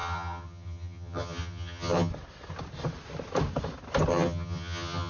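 A few scattered clicks and knocks from handling things inside a car cabin while the stalled engine stays silent.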